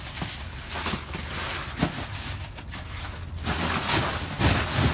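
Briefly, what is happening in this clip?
Husk-covered ears of white corn being handled from a pile and dropped into a sack: husks rustling, with irregular clacks and knocks as the ears hit one another.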